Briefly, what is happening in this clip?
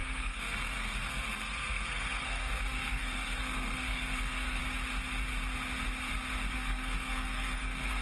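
Electric motor and propeller of a radio-controlled Cessna 185 floatplane in flight, heard from an onboard camera with wind rushing past.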